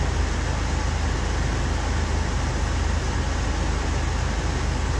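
Steady low rumble and hiss of a car's cabin, engine and road noise heard from inside the vehicle.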